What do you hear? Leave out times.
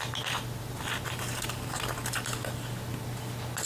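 Small plastic eyeshadow compacts clicking and tapping, with bursts of rapid scratching as the pressed eyeshadow powder is scraped and crumbled out of the pans.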